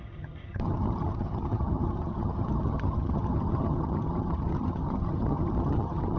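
Steady engine and road noise of a car on the move, beginning abruptly about half a second in. Before that comes a different steady sound with regular ticking, about three ticks a second.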